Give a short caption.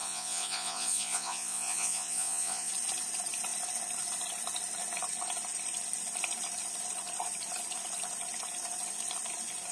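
Tap water running steadily into a sink, with occasional short clicks over it.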